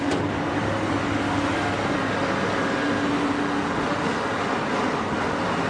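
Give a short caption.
Cat 349 hydraulic excavator working, its diesel engine droning steadily under load. A few held tones in the drone come and go as it digs.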